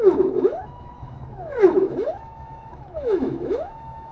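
Stepper motors of a 3D-printed robot arm whining as the arm moves under button control. The whine comes three times, each one sweeping down in pitch and back up, with a faint steady tone between the moves.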